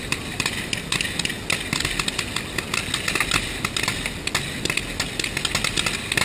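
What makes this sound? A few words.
paintball gun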